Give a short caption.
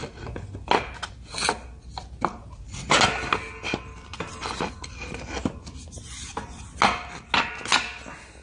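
Wooden spacer blocks and a PVC pipe spacer being fitted by hand onto the steel bars of a dolly foot brake: irregular sharp knocks and clacks, about eight, with rubbing and handling noise between them.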